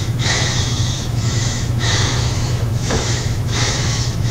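A man breathing hard in and out as he lies on the floor, winded from a set of floor exercises. A steady low hum runs underneath.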